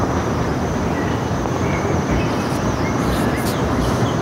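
Outdoor ambience: a steady low rumble and hiss with a thin, steady high-pitched buzz, and a few faint bird chirps near the end.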